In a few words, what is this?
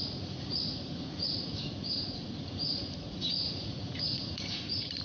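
bird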